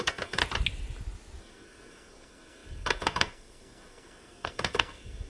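Silicone spatula scraping wheat paste off a metal mesh sieve into a plastic bowl, with quick clicks and taps against the sieve and bowl in three short bursts.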